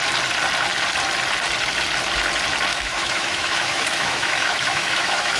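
Chicken deep-frying in hot oil: a steady sizzle with faint small crackles.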